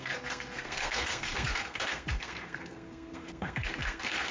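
Plastic sleeves and paper wrapping crinkling and crackling as candied-fruit skewers are unwrapped by hand, in quick irregular crackles.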